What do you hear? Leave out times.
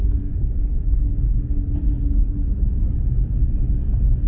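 Eurostar high-speed electric train running, heard on board: a steady low rumble with a faint even hum.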